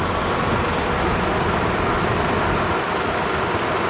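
Large truck's diesel engine running steadily.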